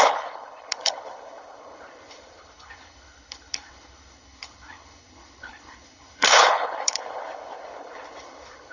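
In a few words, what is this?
revolver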